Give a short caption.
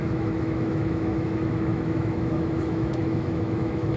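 Airliner cabin noise by the wing: the jet engines idling with a steady hum over a constant rush of air.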